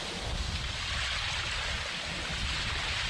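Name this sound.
ocean waves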